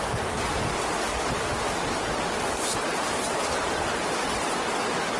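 Steady rushing of whitewater rapids in the Niagara River, with a few brief clicks about two and a half seconds in and again near the end.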